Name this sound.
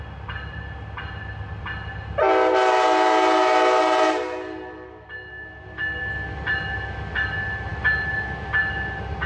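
train horn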